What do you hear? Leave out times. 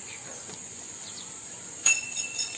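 A steady high-pitched drone of insects in the background.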